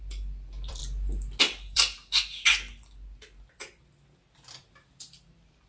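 Close-miked eating sounds of seafood eaten by hand: a run of sharp, wet clicks and smacks, loudest in a cluster of four about one and a half to two and a half seconds in. A low hum underneath stops about three and a half seconds in.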